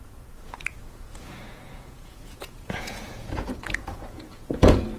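Light clicks and crunchy handling noise of hands fitting a small prop washer onto a plastic propeller, then one sharp, loud knock near the end.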